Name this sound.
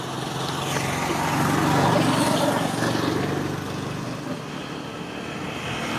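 vehicle engine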